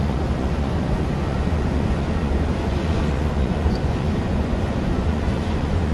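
Steady loud drone of a ship's engine-room machinery running.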